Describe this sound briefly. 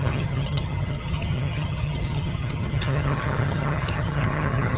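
Cat chewing and licking raw chicken wings, with scattered short wet clicks, over a steady low rumble in the background.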